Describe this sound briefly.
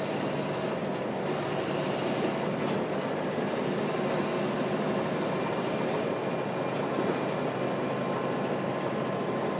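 NABI 416.15 transit bus with a Caterpillar C-13 ACERT diesel and ZF Ecomat 6-speed automatic running steadily at speed, with road noise and rattles.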